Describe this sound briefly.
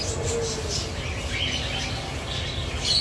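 Cage birds chirping: many short, high calls scattered throughout, over a steady low rumble.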